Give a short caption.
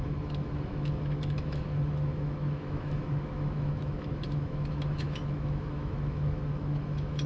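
Scattered metal clinks and taps of hand tools and bolts as the crankshaft cover (lower block) is fitted onto a Mazda BT-50 2.2 engine, at irregular times, over a steady hum.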